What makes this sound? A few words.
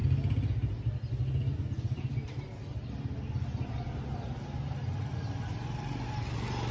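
motorcycle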